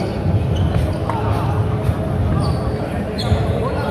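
Badminton doubles on a wooden sports-hall floor: sneakers squeaking several times in short high chirps as players move, with a few sharp racket-on-shuttlecock taps, over echoing voices in the large hall.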